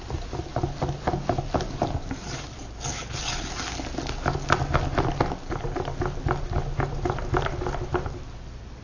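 A whisk beating flour and strawberry powder into a wet sponge-cake batter in a glass bowl: quick repeated strokes with wet stirring and light clicks of the whisk against the glass. It fades out near the end as the batter turns smooth.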